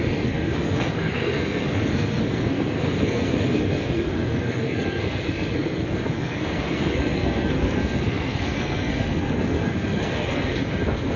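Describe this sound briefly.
Freight train box wagons rolling past close by: the steady noise of steel wheels running on the rails, holding an even level throughout.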